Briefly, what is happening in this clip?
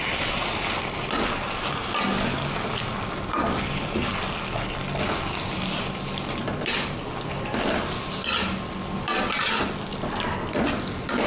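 Metal spatula scraping and knocking against a metal kadai as chicken curry with grated raw mango is stirred, in irregular sharp clinks over a steady frying sizzle.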